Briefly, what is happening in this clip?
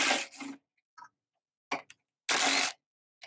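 Hand driver backing out the small Phillips and 1/4-inch screws that hold the choke assembly and shroud bracket on a Tecumseh engine's carburetor.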